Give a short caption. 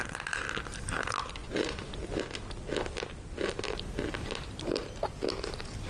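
Close-miked biting and chewing of hard, chalk-like white sticks.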